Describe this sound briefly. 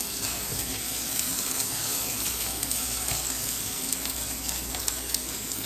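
Broccoli and red peppers sizzling steadily in hot olive oil in a frying pan, stirred with a spatula.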